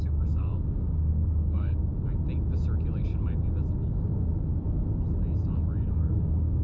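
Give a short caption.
Steady low road and engine drone inside a moving car's cabin, with a man's voice talking over it for much of the time.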